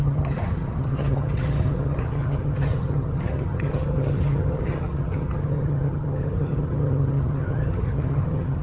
A warm, quiet afternoon in the Priory Park behind the theatres. I sit outside the rear entrance to the foyer concentrating on the passing voices, birds, a jet plane, and children playing far in the distance.
MixPre 6 II with 2 Sennheiser MKH8020s on the table in front of me at head height while I am sitting.
England, United Kingdom